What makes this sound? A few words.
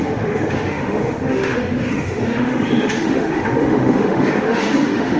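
rumble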